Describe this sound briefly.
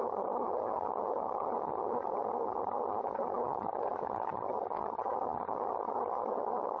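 Mountain stream water rushing, a steady muffled noise.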